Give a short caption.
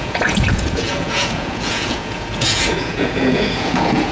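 Water running and splashing in a stainless-steel sink as disassembled beer faucet parts are rinsed, with scattered clinks and knocks of metal parts against the sink.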